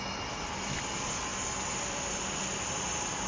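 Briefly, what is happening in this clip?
Comeng electric suburban train running into the platform, with high-pitched wheel squeal over the running noise as it slows.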